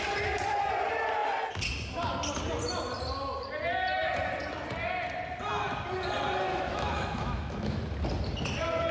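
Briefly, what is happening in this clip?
Live basketball game sound in a gym: indistinct voices of players and spectators, with a basketball bouncing on the hardwood court.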